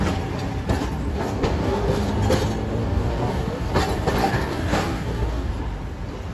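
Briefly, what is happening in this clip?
Electric tram car running along a street track: a steady rumble from wheels on the rails, with scattered clicks as the wheels cross rail joints.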